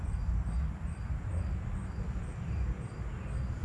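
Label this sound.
insects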